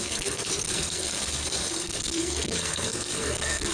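Kitchen faucet running steadily, a thin stream of water splashing into the sink.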